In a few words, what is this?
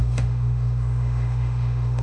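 water pouring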